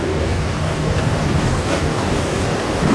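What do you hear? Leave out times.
Breaking surf and rushing water with wind buffeting the microphone, over the steady low drone of a motor yacht's engines.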